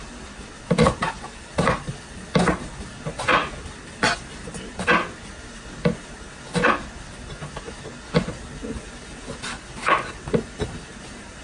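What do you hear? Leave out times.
Chef's knife cutting a long purple eggplant into chunks on a cutting board.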